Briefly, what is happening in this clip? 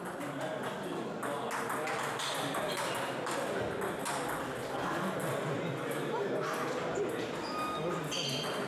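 Table tennis balls striking paddles and tables, many short ticks from several matches in play at once, over a steady murmur of voices in a large hall.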